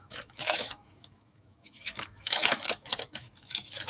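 A foil trading-card pack and its cards being handled, crinkling and rustling in short irregular bursts.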